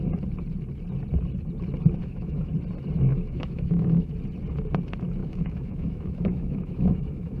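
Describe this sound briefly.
Bat roost ambience: a steady low rumble broken by scattered sharp clicks and knocks.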